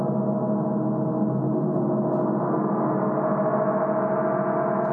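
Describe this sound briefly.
A large 60-inch symphonic gong sounding in a continuous wash of many overlapping tones, kept going without separate strikes.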